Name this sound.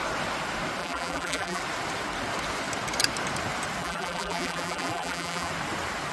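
river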